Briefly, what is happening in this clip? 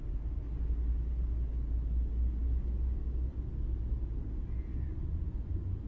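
Outdoor city ambience made up mostly of a steady low rumble.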